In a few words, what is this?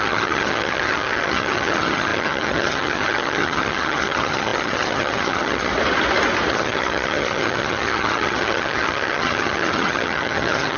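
rain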